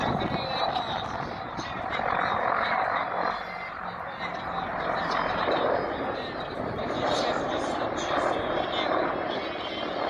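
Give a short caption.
Four military helicopters flying over in formation, their rotor and engine noise heard from the ground, mixed with indistinct voices.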